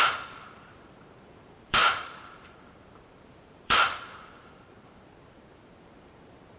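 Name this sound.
pistol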